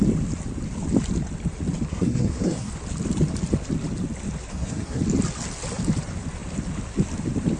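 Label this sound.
sea waves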